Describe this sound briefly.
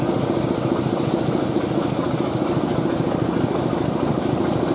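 Diesel multiple unit running along the line, heard from a window on board: a steady engine drone and rumble of wheels on the rails.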